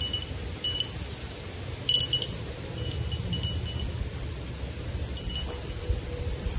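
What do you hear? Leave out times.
Steady high-pitched chorus of field insects.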